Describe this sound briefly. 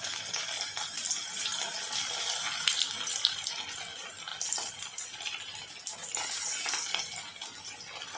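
Half-boiled, flattened baby potatoes deep-frying in hot oil.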